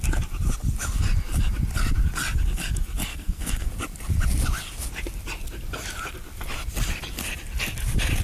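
Husky sniffing and panting hard with its nose down a hole in loose soil, with uneven scuffs and thuds of earth as it digs.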